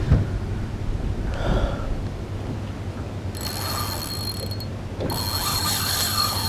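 Spinning reel's drag buzzing in three stretches as a hooked mulloway pulls line off against a loosened drag: the first starting about three seconds in, the longest in the middle, a short one near the end.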